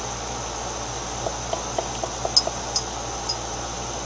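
A glass stirring rod clinking lightly against the inside of a glass beaker as acid is stirred, with several small scattered ticks from about one and a half seconds in, over a steady background hum.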